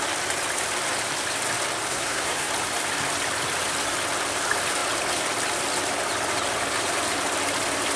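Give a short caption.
Steady rush of running water.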